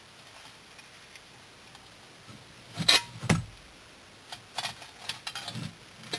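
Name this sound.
shovel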